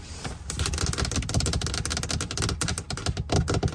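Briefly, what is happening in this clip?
Fast fingertip and fingernail tapping and light scratching on a car's interior door panel: plastic window and seat switches, padded door trim and wood panel, in quick clicky runs.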